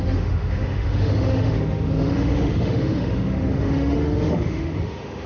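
Porsche 718 Cayman's engine and exhaust accelerating, the pitch climbing steadily for a couple of seconds, then dropping away as the driver backs off about four and a half seconds in.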